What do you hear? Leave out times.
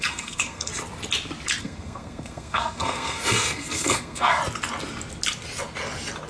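A person chewing and biting sticky braised meat on the bone, with wet mouth clicks and smacks.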